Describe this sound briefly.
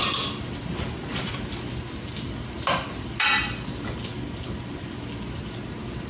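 Intermittent clinks, knocks and scrapes of cutlery and serving utensils against plates and pans as food is plated.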